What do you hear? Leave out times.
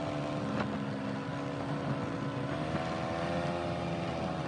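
Kymco MXU 300 quad's single-cylinder four-stroke engine running while driving, its drone rising and falling in pitch with the throttle, with wind rushing over the microphone.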